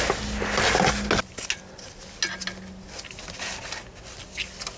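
A few light clicks and taps from hands handling parts under a car, over a steady hiss and low hum that drops away abruptly about one and a half seconds in, leaving only faint scattered clicks.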